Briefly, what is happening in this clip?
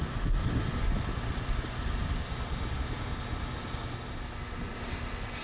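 Quadcopter drone's motors spinning up and lifting it off.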